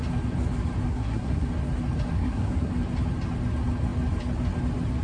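Access Plate vibration plate running steadily with a person standing on it: a constant low rumble with a steady hum.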